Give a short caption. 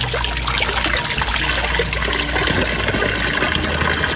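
Water running in a steady stream from a bamboo pipe spout, splashing over a fish being rinsed under it and onto the ground.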